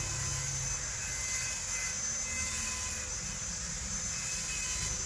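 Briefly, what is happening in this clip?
Steady machinery noise: a continuous high hiss over a low rumble.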